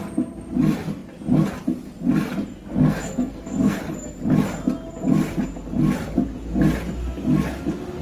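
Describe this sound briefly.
Electrolux LEC 12 top-loading washing machine in its wash cycle, the agitator swinging back and forth through a load of white clothes and water.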